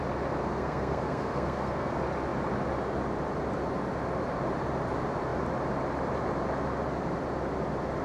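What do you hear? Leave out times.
Steady city street noise, a continuous even roar of traffic.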